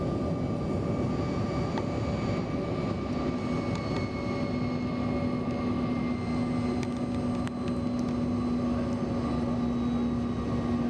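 Jet airliner cabin noise during descent to land: a steady engine and airflow roar under a strong, even hum, with a few faint high whining tones drifting slowly down in pitch.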